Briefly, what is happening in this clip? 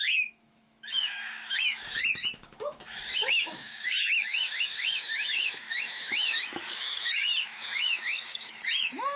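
Cockatiel chicks giving high, rasping begging calls in a dense, fast stream.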